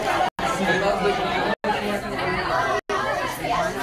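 Several voices chattering at once in a busy, echoing room, with one word, "no", picked out near the start. The sound cuts to dead silence for a split second three times, as each short clip ends and the next begins.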